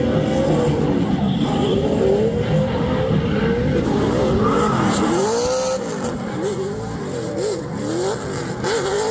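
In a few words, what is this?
drift car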